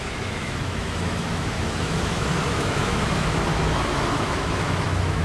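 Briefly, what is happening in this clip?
Road traffic.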